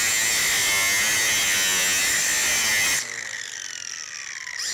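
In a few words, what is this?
angle grinder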